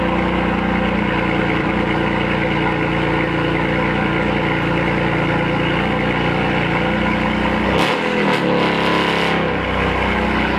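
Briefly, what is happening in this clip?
BMW M4's twin-turbo inline-six with its sport exhaust idling steadily.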